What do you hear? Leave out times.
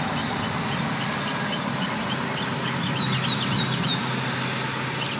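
Outdoor ambience of a steady low rush with small birds chirping on and off.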